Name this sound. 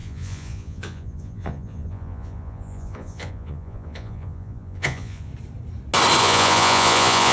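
table saw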